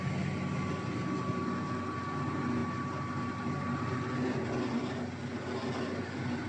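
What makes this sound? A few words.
rice mill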